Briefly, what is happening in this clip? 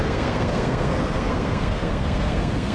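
Wind buffeting the microphone over surf breaking on the beach, with a steady rush of noise.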